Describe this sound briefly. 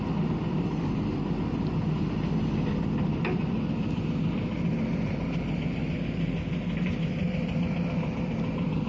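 JCB backhoe loader's diesel engine running steadily as the machine digs and dumps wet mud with its rear bucket, with a few light knocks.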